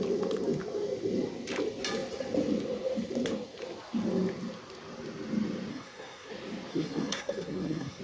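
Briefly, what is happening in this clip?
Pot of water with chunks of meat at a rolling boil, bubbling continuously, with a few sharp clicks of a metal fork against the pot as pieces are lifted out.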